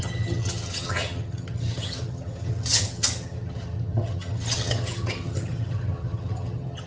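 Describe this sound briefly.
Two people biting and chewing juicy watermelon slices close to a clip-on microphone.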